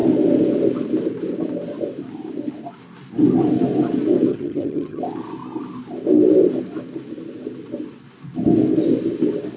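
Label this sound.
growling voice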